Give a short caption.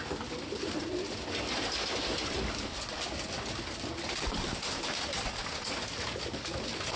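A flock of racing pigeons cooing while they feed at a trough, with a few short knocks of pecking and jostling at the trough.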